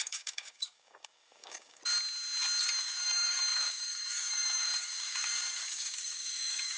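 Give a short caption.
Metal scraper scraping rust flakes and debris off the rusted sheet-metal bottom of a gas grill in quick, irregular strokes.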